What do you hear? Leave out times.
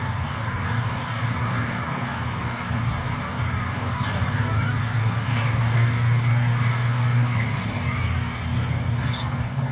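Diesel locomotive of a sugarcane tramway running as it slowly approaches hauling cane bins.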